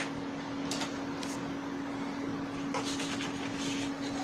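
HP Color LaserJet printer humming steadily after printing, with a few light clicks. About three seconds in, paper rustles as the printed sheets are handled in the output tray.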